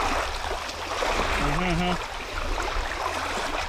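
Steady wash of wind and water on an open shore, with a low wind rumble on the microphone underneath.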